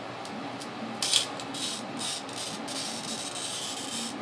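Cheap Harbor Freight wheel glass cutter scoring a line across mirrored glass along a T-square: a high, hissing zipping sound that starts about a second in and lasts about four seconds. The zip is the sign of the right pressure for a proper score.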